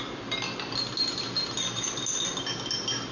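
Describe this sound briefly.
A spoon stirring instant coffee in a small glass, clinking against the glass over and over so it gives short high rings.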